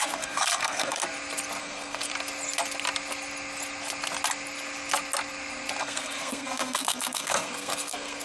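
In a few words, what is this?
brad nailer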